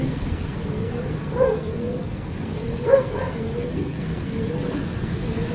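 Wind rushing on the microphone, with a short animal call repeating every half second or so and two louder calls about one and a half and three seconds in.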